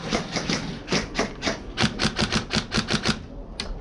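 Airsoft guns firing: a string of sharp clicking shots, coming faster, about seven a second, from about two seconds in.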